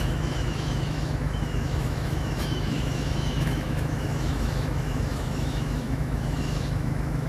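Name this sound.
bird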